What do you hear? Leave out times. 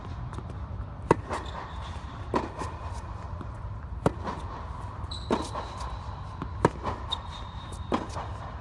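Tennis baseline rally.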